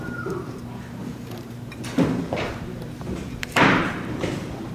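Metal clunks and scrapes from a Volvo S60's front brake caliper and channel-lock pliers as the caliper piston is squeezed back into its bore against the old pad. There is a short falling squeak just after the start, a couple of knocks around two seconds in, and the heaviest thud a little before four seconds.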